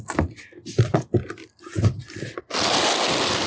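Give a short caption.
Unpacking a cardboard bike box: scattered rustles and knocks as hands work inside the box.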